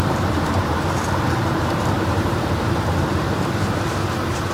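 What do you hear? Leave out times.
Steady road noise of a car driving on a freeway, heard from inside the cabin: a continuous low hum and tyre rumble.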